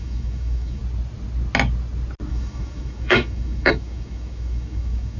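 Glass gas-filled tubes clicking against the glass globe of a plasma lamp: a few sharp, irregular ticks, the loudest about three seconds in, over a faint low hum.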